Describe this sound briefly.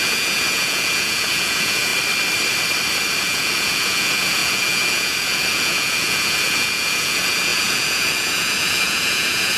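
De Havilland Venom's single de Havilland Ghost turbojet running steadily on a ground run, with a constant high whine over the jet noise.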